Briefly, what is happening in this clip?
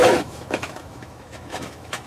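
Light clicks, taps and rustles of small objects being handled on a tabletop.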